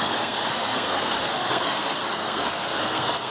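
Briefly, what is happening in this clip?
Floodwater rushing in a steady, even stream of noise, across several takes joined with abrupt cuts.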